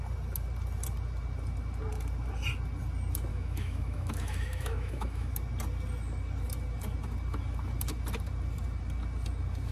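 Scattered light metallic clicks and clinks of a small hand tool, a 7 mm socket with a bit, slowly backing out the ignition-coil bolt in a tight spot under the fuel rails, over a steady low hum.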